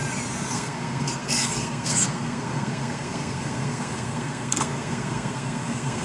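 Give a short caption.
Nova Flair nail dust collector fan running with a steady low hum.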